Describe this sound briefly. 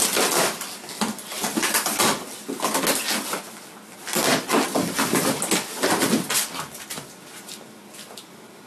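An English Springer Spaniel ripping and shaking a cardboard box: irregular spurts of cardboard tearing, crumpling and knocking, with brief pauses between bouts.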